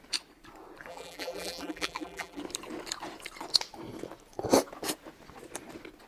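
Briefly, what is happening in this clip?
Close-miked eating: chewing and crunchy bites, with many sharp clicks throughout.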